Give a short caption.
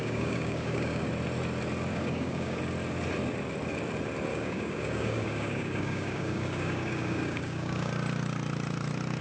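Motorcycle engine running steadily under way, with rough rumble mixed in.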